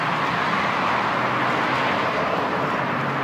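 Steady outdoor traffic noise, an even hum with no distinct events.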